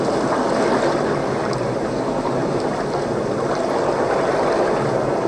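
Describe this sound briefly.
Water churning and rushing in a large whale tank, a steady, even wash of sound.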